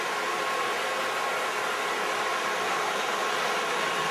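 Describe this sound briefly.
Lionel O-gauge F3 diesel locomotive set running on the layout track: a steady whir with a constant high whine, with no clicks or breaks.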